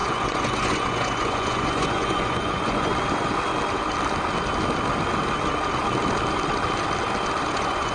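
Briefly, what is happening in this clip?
Axial SCX10 Deadbolt RC crawler's electric motor and gear train whining steadily as it crawls along.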